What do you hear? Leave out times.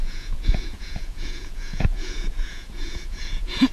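A trail runner breathing in a steady rhythm while running, with footfalls and a low rumble on the handheld camera's microphone.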